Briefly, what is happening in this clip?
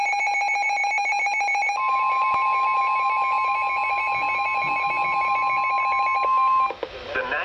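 Weather radios sounding a severe thunderstorm warning alert.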